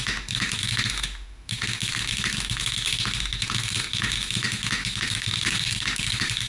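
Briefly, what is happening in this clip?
Steady fast typing on a TGR Jane v2 CE mechanical keyboard: lubed, diamond-polished Cherry MX Black linear switches in an aluminium plate on an O-ring mount, with GMK keycaps. The keystrokes run together with a few brief pauses.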